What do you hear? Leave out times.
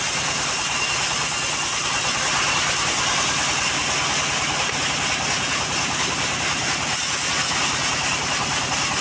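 Engine-driven homemade mobile band sawmill running steadily, its engine hum under the hiss of the band blade ripping lengthwise through a log.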